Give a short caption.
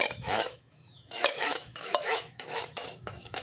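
Metal spoon scraping thick chilled cream out of a tin can and clinking against the can rim and a stainless steel bowl, in irregular runs of scrapes and knocks.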